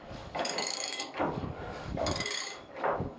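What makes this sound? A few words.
ratchet wrench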